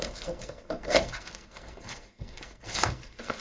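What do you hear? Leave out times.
A sealed trading-card hobby box being torn open, its plastic shrink-wrap crinkling and the cardboard ripping in several short rips.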